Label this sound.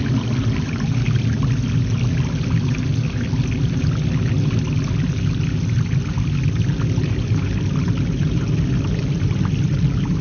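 waterfall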